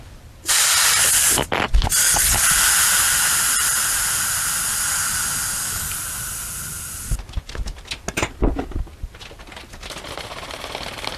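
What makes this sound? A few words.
tire deflating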